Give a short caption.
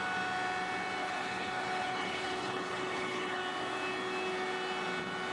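Asphalt paver working with a bottom-unloading asphalt trailer feeding its hopper: heavy diesel machinery running steadily, a constant drone with several steady whining tones held throughout.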